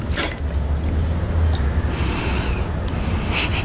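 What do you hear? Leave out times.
Two people chewing thick slices of raw gizzard shad sashimi, close to the microphone.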